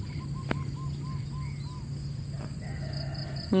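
A rooster crowing faintly for about a second, some three seconds in, over a steady high insect drone. Earlier there is a quick run of about seven short chirps, roughly four a second.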